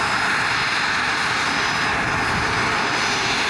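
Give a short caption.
Twin turbofan engines of a Bombardier Challenger 600-series business jet running, a steady whine over a rumble.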